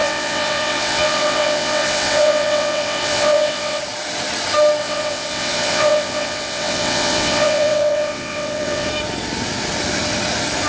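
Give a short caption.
CNC router spindle whining steadily as its bit carves a relief pattern into a wooden board, with a hiss of cutting noise. The sound swells and eases again and again as the bit moves through the wood.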